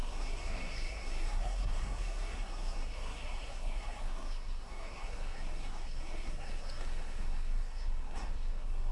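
Car driving slowly, heard from inside the cabin: a steady low engine and road rumble, with a single sharp click near the end.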